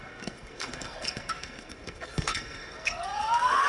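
Badminton rally heard from courtside: scattered sharp racket strikes on the shuttlecock and footwork knocks on the court, with several quick rising shoe squeaks near the end.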